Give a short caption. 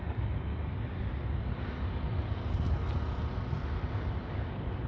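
Steady wind rush and rumble on the microphone of a camera riding along on a moving bicycle, with road noise underneath.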